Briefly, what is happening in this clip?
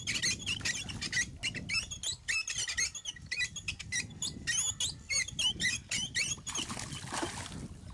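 A hooked fish splashing and thrashing at the surface of a pond as it is played toward the bank.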